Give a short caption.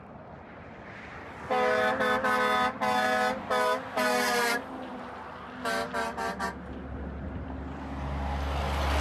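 Truck air horns blowing as trucks pass on a highway.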